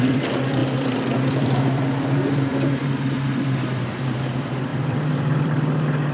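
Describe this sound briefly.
Bradley infantry fighting vehicles driving, their diesel engines making a steady drone.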